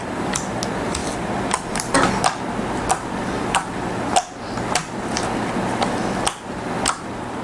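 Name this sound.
slime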